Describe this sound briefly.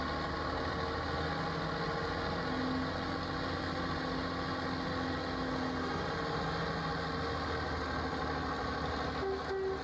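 Belarus 1221 tractor's six-cylinder turbo diesel running hard under a pulling load in deep mud.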